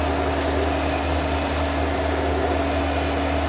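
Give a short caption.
Small 12-volt cooling fan on the amplifier running steadily: an even airy rushing noise with a constant low hum and a steady mid-pitched tone beneath it.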